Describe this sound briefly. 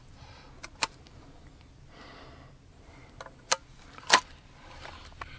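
A 12-gauge Stoeger double-barrel coach gun being loaded and closed, a few sharp metallic clicks.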